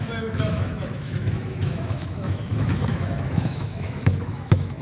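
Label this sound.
basketball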